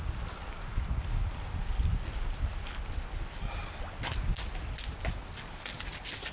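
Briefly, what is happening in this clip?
Wind buffeting the microphone, a steady low rumble.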